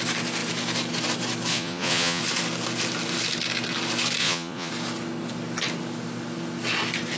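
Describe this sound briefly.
Paper towel rubbing and crinkling against a small ESC circuit board as it is scrubbed clean, in uneven spells with a few sharp clicks, over a steady low hum.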